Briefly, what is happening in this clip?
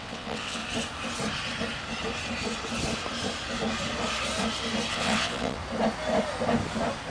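Double Fairlie steam locomotive Merddin Emrys starting away from a stand. Steam hisses loudly from its open cylinder drain cocks, and its exhaust beats come in an even rhythm.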